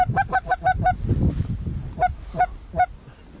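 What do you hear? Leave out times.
Canada goose honking.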